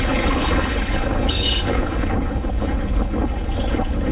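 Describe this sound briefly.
Royal Enfield Himalayan's single-cylinder engine running steadily as the motorcycle rides through slow town traffic, under a heavy low rumble of wind on the microphone.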